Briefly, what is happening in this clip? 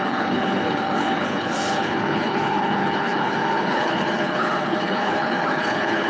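Running sound inside the motor car of a JR East E233-series electric train.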